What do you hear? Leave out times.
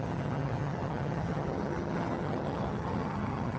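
A car driving slowly past close by.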